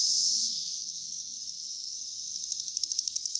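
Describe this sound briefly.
Chorus of cicadas.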